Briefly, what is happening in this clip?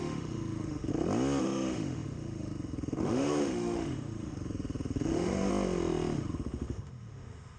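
Dirt bike engine at a quiet idle.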